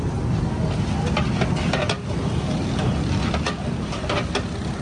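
A ladle stirring and scraping food in a cooking pot over sizzling, with sharp clinks against the pot at irregular moments.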